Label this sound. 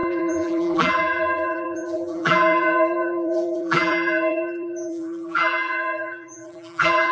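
church bell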